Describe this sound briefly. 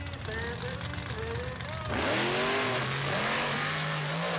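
Monster truck engines running and revving, rising and falling in pitch, with long stretches of loud full-throttle noise.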